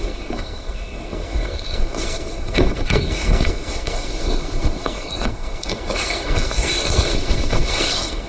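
Scattered clicks and light knocks with fabric rustling as a Lotus Elise's soft-top hood is handled and pressed into place over its roof frame. The sharpest click comes about three seconds in, and the rustling is strongest near the end.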